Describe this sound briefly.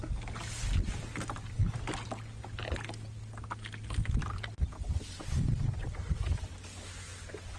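Steady low motor hum of a motorboat engine running on the lake.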